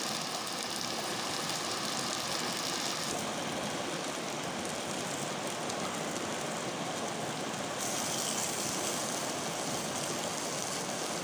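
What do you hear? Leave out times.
Steady rushing of a small rocky stream.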